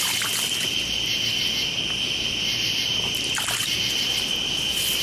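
A steady chorus of night insects: a constant high-pitched trill, with a couple of brief faint clicks, one near the start and one about two-thirds of the way through.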